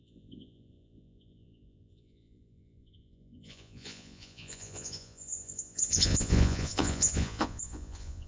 Soundscapes > Nature
BIRDMisc Birdhouse GILLE HOFEFELD ZoomH3VR 2026-01-16 Binaural Denoised
Ambisonics Field Recording converted to Binaural. Information about Microphone and Recording Location in the title.